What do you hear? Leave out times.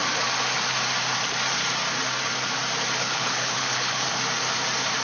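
Car engine idling steadily.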